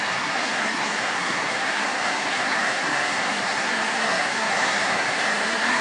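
Class 56 diesel locomotive's Ruston-Paxman V16 engine running as it approaches hauling freight wagons, a steady drone growing slowly louder.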